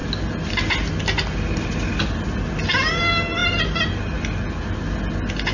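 A Sphynx cat gives a single meow about two and a half seconds in, rising at the start and then held for about a second. A few short clicks come before it, over a steady low hum.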